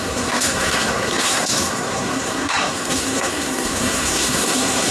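Sliced ginger sizzling in oil in a stainless steel wok, the hiss slowly growing louder as the oil heats. A wooden spatula stirring the ginger knocks against the wok a few times.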